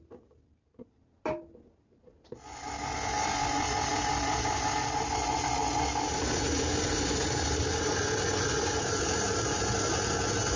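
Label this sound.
stand mixer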